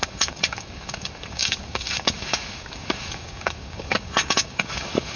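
Spruce wood fire crackling, with irregular sharp pops and a quick cluster of loud pops about four and a half seconds in.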